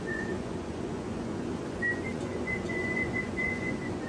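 Someone whistling a string of short, high, nearly level notes about halfway through, over a faint steady hum, with a single click near the end.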